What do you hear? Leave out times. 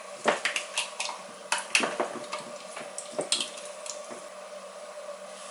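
Spatula stirring thick raw soap batter in a glass beaker: faint, irregular squelches with light scrapes and taps against the glass.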